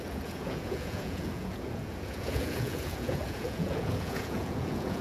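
Small Black Sea waves lapping and washing against the rocks of a breakwater, with a fuller splash a little past halfway. Wind rumbles on the microphone underneath.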